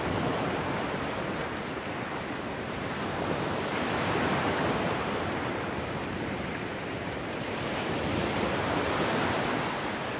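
Ocean surf on a meditation soundtrack: a steady rushing wash that swells and ebbs every few seconds as waves roll in.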